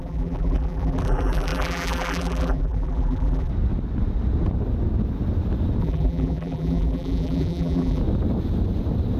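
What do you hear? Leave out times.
Wind buffeting the microphone of a camera on a moving car, over the car's steady low road rumble.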